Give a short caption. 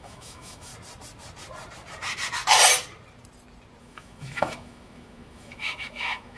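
Kitchen knife sawing through bread crusts and scraping on a wooden cutting board, in short strokes separated by pauses.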